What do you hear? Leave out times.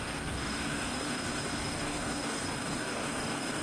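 Mack MP-series diesel engine of a 2014 Mack TD713 truck idling steadily, heard close up, with a thin high whine over the engine note.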